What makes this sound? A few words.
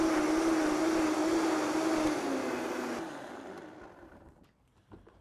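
blender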